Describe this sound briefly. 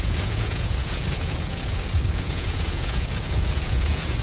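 Heavy rain beating on a moving car's windshield and roof, mixed with tyre noise on the flooded road, heard inside the cabin. It is a steady, loud rush with a low rumble underneath.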